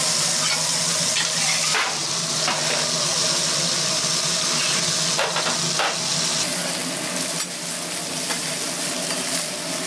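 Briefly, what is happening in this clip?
Fish sizzling as it cooks on a hot grill, a steady hiss throughout.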